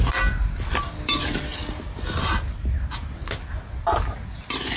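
Metal cooking pot and lid being handled: several sharp clanks with scraping and rubbing between them, as a pot of boiled potatoes is taken off the fire.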